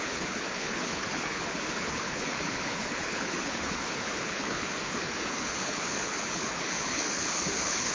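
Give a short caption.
River water rushing steadily.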